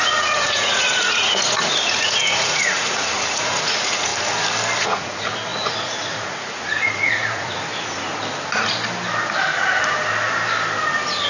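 A rooster crowing twice in the background, one long falling call at the start and another about nine and a half seconds in, with small bird chirps between. A frying hiss stops suddenly about four and a half seconds in. Near the middle comes a sharp clink, the loudest sound, of cutlery against a glass dish.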